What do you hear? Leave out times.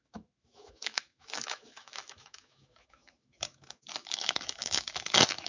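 Plastic wrapper of a baseball card pack being torn open and crinkled.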